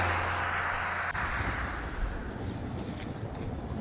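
A motor vehicle passing close by on the road, loudest at the very start and fading over about a second, then a steady, quieter outdoor background.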